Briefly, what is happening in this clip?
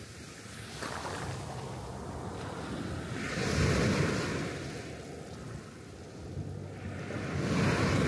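Small waves washing up on a sandy beach.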